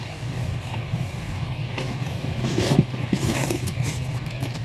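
Comic books being pulled out of a cardboard shipping box and handled: paper and cardboard rustling and sliding, loudest about three seconds in, over a steady low hum.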